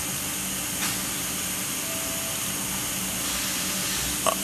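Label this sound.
background hum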